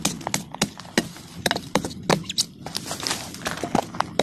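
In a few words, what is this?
knife chopping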